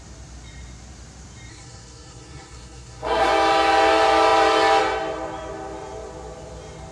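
Norfolk Southern diesel locomotive's air horn sounding one loud blast of about two seconds, about three seconds in, then trailing off. It is blowing for the grade crossing ahead, over the low rumble of the approaching locomotive.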